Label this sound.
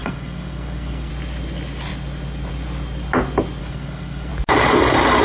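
boiling liquid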